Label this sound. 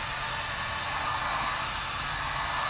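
heat gun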